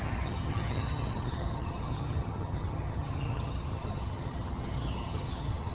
Wik, Kiel, Deutschland - Forest near city
Evening in the forest on the outskirts of Kiel: many birds, a helicopter, one barking dog, some very distant cars, some low frequency rumbling from ships on the nearby Kiel Canal and the omnipresent buzzing of the city and the traffic.
Zoom F4 recorder, two DPA 4060 as stereo couple
Kiel, Germany, 28 March 2017